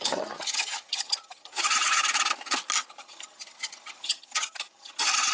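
Back saw cutting through a 15 mm hardwood dowel held on a bench hook: two short bursts of quick rasping strokes, about one and a half seconds in and again near the end, with light clicks and knocks of the wood being handled between them.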